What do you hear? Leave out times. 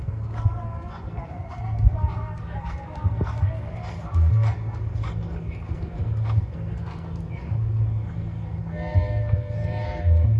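Horse working in a sand dressage arena: hoofbeats come through as soft, uneven low thuds.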